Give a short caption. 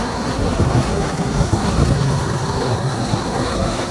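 Steady outdoor hum of road traffic and engines, with indistinct voices in the background.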